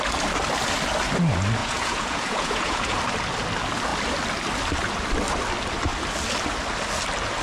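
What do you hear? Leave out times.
Steady rushing of a small rocky moorland stream mixed with the swish and light crunch of footsteps through tall tussock grass.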